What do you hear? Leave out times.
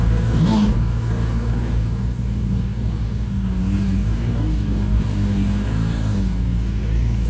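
Supercar engines running together, a steady low drone with several short revs.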